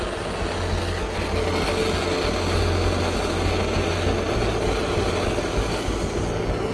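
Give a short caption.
Handheld gas torch burning with a steady rushing noise as its flame heats a shotgun's steel action to melt solder for a soft-braze repair.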